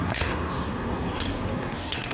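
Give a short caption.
Ratchet wrench clicking in short irregular runs as an 11 mm socket screws a drain plug back into an automatic transmission pan.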